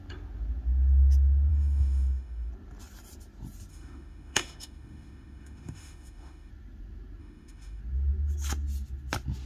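Tarot cards being handled and shifted in the hand: faint papery rustles and one sharp click about halfway through. A low dull rumble of handling sounds about half a second in and again near the end.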